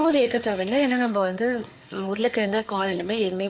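A woman talking, with a faint sizzle of breadcrumb-coated corn cutlets shallow-frying in oil beneath her voice. Her speech breaks off briefly about halfway through.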